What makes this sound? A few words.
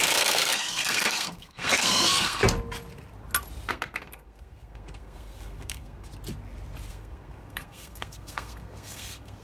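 impact wrench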